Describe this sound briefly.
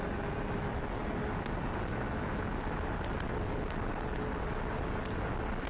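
Honda CBR600RR's inline-four engine at full throttle.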